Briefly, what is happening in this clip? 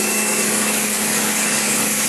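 Kärcher pressure washer running, its jet hissing steadily onto wet paving stones over a steady motor hum.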